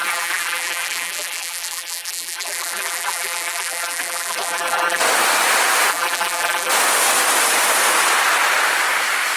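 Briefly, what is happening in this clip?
Gentle sea waves washing up over a pebble beach, each one swelling in a hiss over the stones and drawing back.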